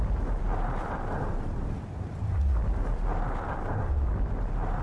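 Deep, loud rumble of a full-face hard-rock tunnel boring machine's cutterhead grinding through the last of the rock face as it breaks through, with swells of grinding and crumbling rock coming and going in waves.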